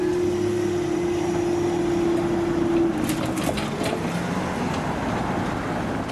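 A train passing on the line at the level crossing: a steady whine over continuous rolling noise, with the whine cutting off about three seconds in and a few sharp clicks just after.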